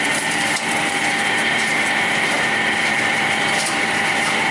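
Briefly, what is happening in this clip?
WEIMA WL 5 single-shaft wood shredder running, its 15 kW motor driving the 80 cm cutting rotor with a steady hum and whine.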